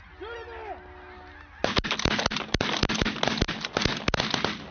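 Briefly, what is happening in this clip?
A large flock of snow geese calling overhead: a dense, continuous chorus of high yelping honks.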